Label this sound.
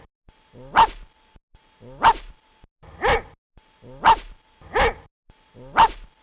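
dog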